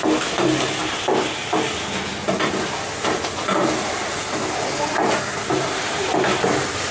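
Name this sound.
stirring pan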